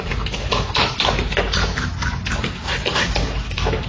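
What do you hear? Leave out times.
A marmot eating watermelon at close range: continuous, irregular wet smacking and chewing clicks as it bites into the juicy flesh.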